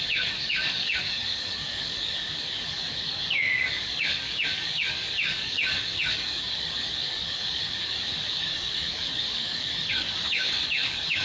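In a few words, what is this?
animal calls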